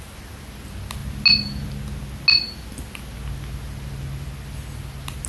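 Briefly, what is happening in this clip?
A 70mai Smart Dash Cam Pro beeps at presses of its menu buttons: four short, high beeps, each made of two pitches together.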